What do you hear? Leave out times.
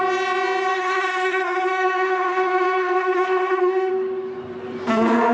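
Long, steady horn-like notes from the light show's soundtrack playing over loudspeakers.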